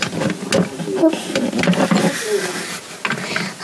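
A few light, separate clicks and taps of plastic toys being handled on a toy castle playset, as a doll is moved about.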